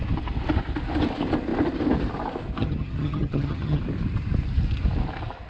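Wind buffeting a mountain-bike rider's camera microphone at speed on a dirt flow trail, mixed with tyre noise and the clatter of the bike over bumps. It dies down a little near the end.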